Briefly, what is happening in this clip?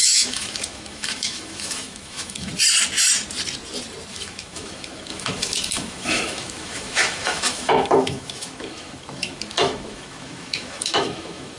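Gloved hands pulling and rubbing stringy epoxy-resin shavings out of a bowl on a stopped lathe: irregular scratchy rustles and scrapes, with a few louder bursts.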